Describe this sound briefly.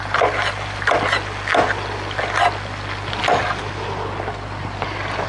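Kitchen knife slicing green pepper on a cutting board.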